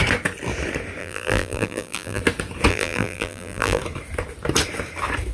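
Plastic VHS clamshell case and videotape cassette being handled as the tape is taken out: scattered light clicks and plastic knocks, with a louder knock near the end.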